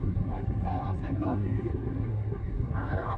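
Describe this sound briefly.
Car engine and road noise heard from inside the cabin of a moving car, a steady low drone.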